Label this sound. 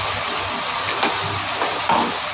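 steel cup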